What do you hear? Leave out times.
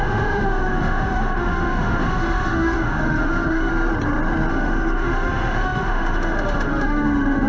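A restricted micro sprint car's motorcycle engine running, heard from the cockpit.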